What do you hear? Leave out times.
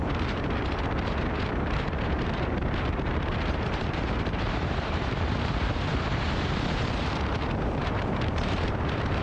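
Wind rushing over the microphone of a camera on a moving motorcycle, with steady engine and road noise underneath.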